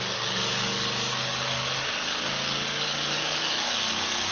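Two-wheel-drive pulling truck's engine running hard at high revs while it drags a weight-transfer sled, a loud steady drone over a hissing exhaust, with a brief dip about two seconds in.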